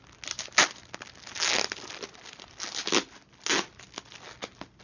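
Packaging around a new hoodie being crinkled and torn open by hand, in irregular rustling bursts.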